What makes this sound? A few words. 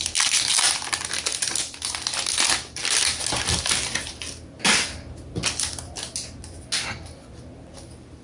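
foil wrapper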